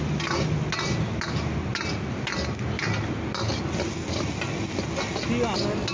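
Shredded vegetables sizzling in a hot iron wok while a steel ladle stirs them, scraping and clanking against the wok about twice a second, less often in the second half.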